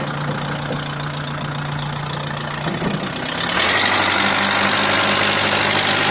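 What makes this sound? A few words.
backhoe engine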